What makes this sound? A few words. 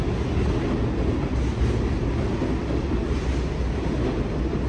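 subway train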